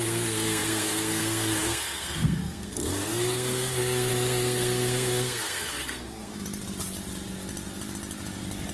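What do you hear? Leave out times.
Small petrol engine of a multi-tool pole chainsaw idling.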